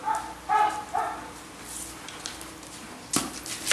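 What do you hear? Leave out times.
A dog gives three short, high-pitched yips.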